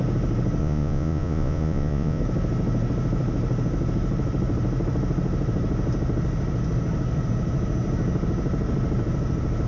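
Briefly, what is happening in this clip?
Helicopter engine and rotor running steadily in flight, a heavy low drone with a thin steady whine above it.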